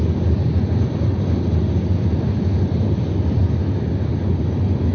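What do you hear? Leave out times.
Freight train's gondola cars rolling past close by, a loud, steady rumble of steel wheels on the rails.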